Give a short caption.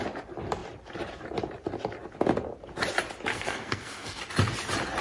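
Irregular light knocks and rustles as a fabric storage bag is handled and pressed against the plastic inner panel of a side-by-side door.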